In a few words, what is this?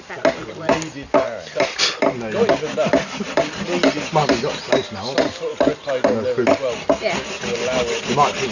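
knife on wood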